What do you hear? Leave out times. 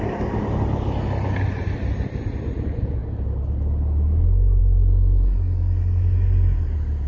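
Ford Focus ST225's turbocharged five-cylinder engine and exhaust giving a deep, low rumble as the car drives around.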